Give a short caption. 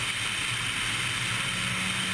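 Sport motorcycle engine running at a steady cruising speed.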